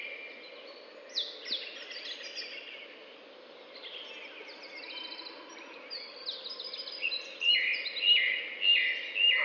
Voverynė, Lithuania, evening soundscape
quarantine evening walk in the wood. birds, distant dogs...